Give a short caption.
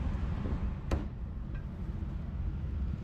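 Steady low traffic rumble from the street, with a handful of sharp cleaver chops on a wooden chopping block.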